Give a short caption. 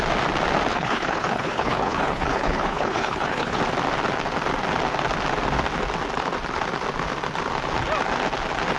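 Steady heavy rain falling, an even hiss.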